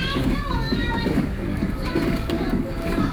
碧湖公園, Neihu District - The park at night
Many women are doing sports
Binaural recordings
19 March 2014, 20:20